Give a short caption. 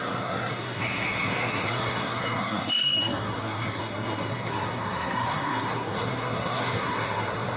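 Steady rushing, rumbling noise inside a high-speed elevator cab as it climbs.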